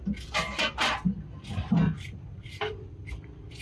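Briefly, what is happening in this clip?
Scattered clicks, taps and knocks from pots, containers and utensils being handled.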